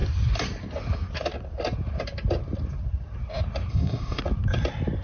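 Small, irregular clicks and taps of a tool working the terminal screws as the red and black 240-volt wires are tightened onto the lugs of a heat pump disconnect box, the sharpest click about half a second in, over a low rumble.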